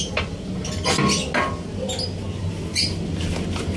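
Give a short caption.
Sharp metallic clinks and knocks as a Honda Click 125i's stock exhaust muffler is worked loose and lifted off the scooter.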